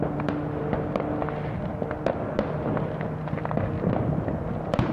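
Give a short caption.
Neighbourhood consumer fireworks and firecrackers going off all around, dozens of irregular bangs and pops near and far over a continuous crackle.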